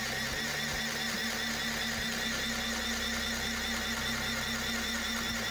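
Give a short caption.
Mini portable electric sewing machine, switched on with its push button, running at a steady speed and stitching through fabric: an even motor hum with a fast, regular beat of the needle mechanism.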